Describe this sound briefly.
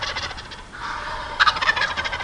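Wild turkey toms gobbling again and again, about a dozen loud, rattling gobbles, some close together. Between them are runs of quicker, higher turkey yelps.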